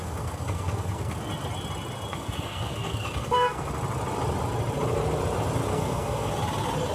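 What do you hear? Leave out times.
Busy street traffic.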